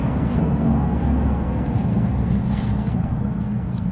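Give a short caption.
Steady low hum of a motor vehicle engine idling close by, with street traffic noise and a few light rustles.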